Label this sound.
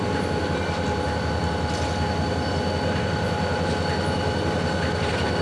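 diesel locomotive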